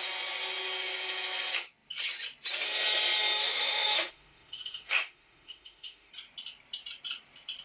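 Electric motor and gearbox of a radio-controlled Tamiya Mammoth dump truck model whirring steadily in two runs of under two seconds each, with a short pause between, followed by a string of faint clicks.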